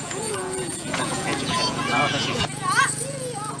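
People talking in conversation, with an abrupt edit about two and a half seconds in where a different voice takes over. A faint steady high-pitched whine runs underneath.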